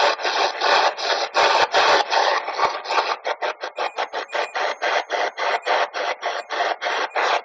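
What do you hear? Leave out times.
SB-11 Spirit Box sweeping through radio frequencies.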